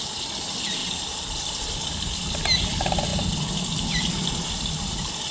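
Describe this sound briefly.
Moorhen chicks peeping.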